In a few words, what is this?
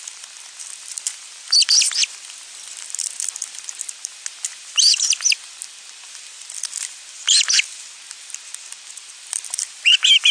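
osprey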